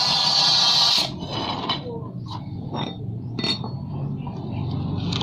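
Compressed air hissing from an air-hose nozzle into a motorcycle inner tube at its valve, inflating it to find a leak. The hiss cuts off about a second in, followed by faint knocks and rubbing as the rubber tube is handled.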